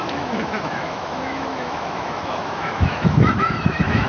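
Outdoor ambience, then a series of wavering bird calls from about three seconds in, with low thumps underneath.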